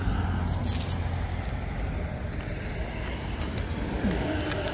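Low, steady rumble of a road vehicle running close by, with a few faint clicks.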